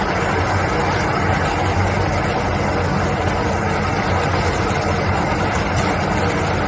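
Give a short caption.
QST3000D stone-cutting chain saw running steadily with its chain sunk in a stone block, making a continuous, even machine noise with a low hum under it.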